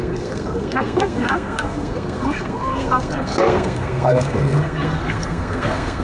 Hamburg, Deutschland - Children playing
Annenstraße & Paulinenplatz. Children playing in a park, with the parents.
Hamburg, Germany, 19 April 2019, 17:00